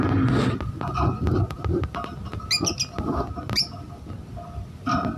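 Peach-faced lovebirds making a few short, high squeaky chirps about two and a half and three and a half seconds in, among scattered clicks and a burst of scuffling at the start.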